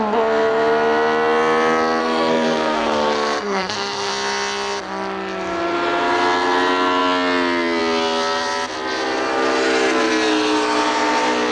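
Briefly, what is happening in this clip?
Honda RC166 250cc six-cylinder racing engine running at high revs as the bike laps the circuit. Its pitch keeps climbing and falling, with sharp drops a few times as the gears change.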